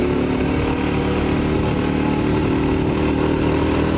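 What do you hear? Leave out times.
Kymco MXU 250 quad's single-cylinder four-stroke engine running under throttle on a dirt track.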